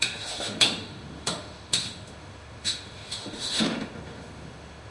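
Spatula scraping and knocking against a nearly empty wok, scooping out the last scraps of the cooked dish: about six sharp scrapes, roughly one a second.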